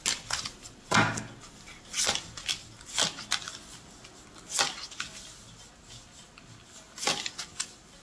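Oracle cards shuffled, then laid down one at a time on a cloth-covered table: a string of separate sharp taps and slaps, irregularly spaced, the loudest about half a second in and thinning out toward the end.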